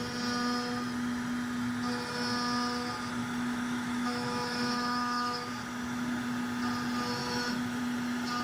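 CNC router spindle running with a steady hum while a small end mill cuts aluminium plate. The higher ringing cutting sound comes and goes in four spells of about a second each, about two seconds apart, with a brief one near the end, as the tool moves in and out of the cut.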